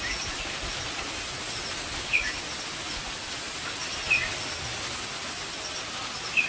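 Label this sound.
bird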